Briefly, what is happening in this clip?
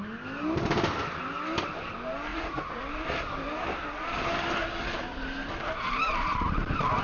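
Drift cars' engines revving hard.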